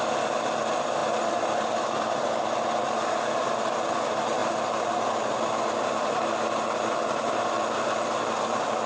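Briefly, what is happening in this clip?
An Ankarsrum stand mixer hums steadily on low as it kneads a large batch of bread dough.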